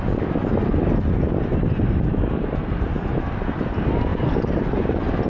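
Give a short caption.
Steady low rumble of wind and movement noise on a camera microphone carried on a moving bicycle.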